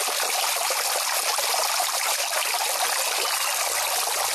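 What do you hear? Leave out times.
Running water trickling steadily.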